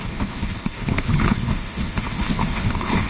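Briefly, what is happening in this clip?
Low wind rumble on the microphone with scattered knocks and clicks from handling the camera, over a faint steady high-pitched whine.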